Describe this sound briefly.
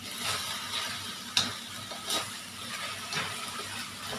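Beef strips being stir-fried in an aluminium wok, the slotted spatula scraping and clicking against the pan over a faint sizzle.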